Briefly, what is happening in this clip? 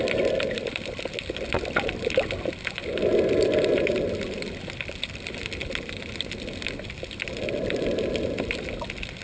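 Underwater ambience with a snorkeler's breathing.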